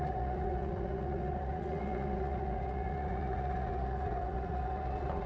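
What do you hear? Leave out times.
Kubota SVL95-2s compact track loader's diesel engine running steadily under load with a steady whine over a heavy rumble, heard from inside the cab as the machine drives.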